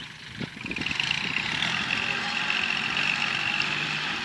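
Kubota L3608 tractor's diesel engine running under load as its blade pushes soil, a steady drone joined about a second in by a steady high-pitched whine.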